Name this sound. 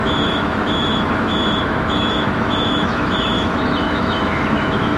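bollard buzzer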